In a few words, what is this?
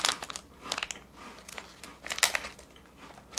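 snack wrapper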